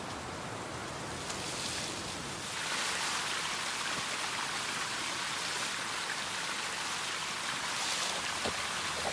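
Woodland stream running with a steady hiss that grows louder about three seconds in, and faint crackles of footsteps through dry undergrowth in the last couple of seconds.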